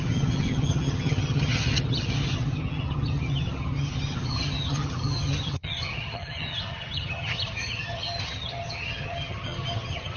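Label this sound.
vehicle engine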